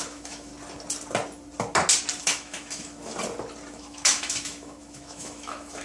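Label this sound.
parrot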